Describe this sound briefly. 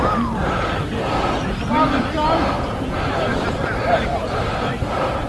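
Indistinct voices of players and people around a rugby field, heard at a distance over steady outdoor background noise.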